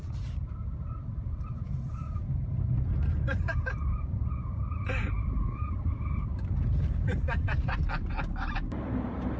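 Smart car driving, its engine and road noise heard inside the small cabin as a steady low rumble, with a man laughing briefly about three and a half seconds in.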